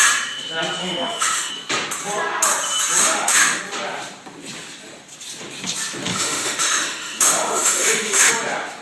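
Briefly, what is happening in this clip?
Épée blades clashing and clicking against each other again and again as two fencers exchange actions.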